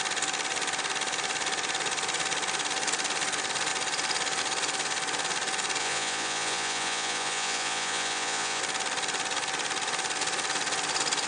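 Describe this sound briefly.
Super 8 film projector running: a steady mechanical whirr with a constant whine, unchanging throughout.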